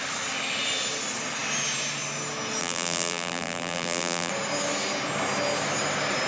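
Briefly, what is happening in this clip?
Alpha Jet trainers' Larzac turbofan engines running at ground idle as the jets taxi on the ramp: a steady jet roar with a high turbine whine that slides slowly down in pitch.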